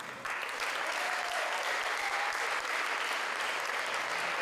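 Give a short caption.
An audience applauding.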